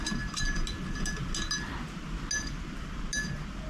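Light clinks of something hard tapping against a small glass or ceramic vessel, about eight in an uneven run, each with a brief high ring. The two loudest come a little past halfway.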